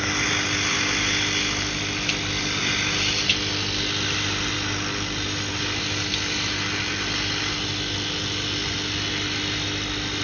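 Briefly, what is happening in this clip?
Steady rushing air noise over a low electrical hum.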